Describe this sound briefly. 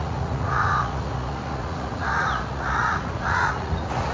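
A crow cawing.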